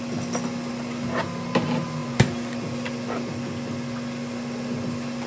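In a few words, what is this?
machine hum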